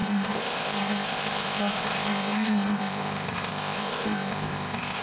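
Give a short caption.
Small 2 hp outboard motor running and surging.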